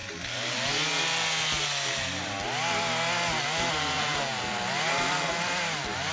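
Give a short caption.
Two-stroke chainsaw cutting through a felled oak trunk. The engine pitch dips and recovers several times as the chain bogs down in the wood.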